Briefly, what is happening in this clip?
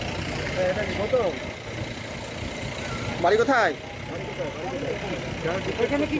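A vehicle engine idling under scattered voices talking at a roadside.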